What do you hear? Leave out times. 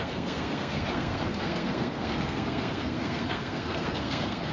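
Loaded peat wagons of a narrow-gauge field railway rolling past, their steel wheels running on the track with a steady, continuous rolling noise.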